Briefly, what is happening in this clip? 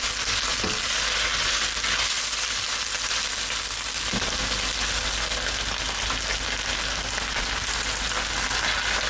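Pork, green onion and onion sizzling steadily as they are stir-fried in a nonstick frying pan, with a spatula scraping and knocking against the pan now and then.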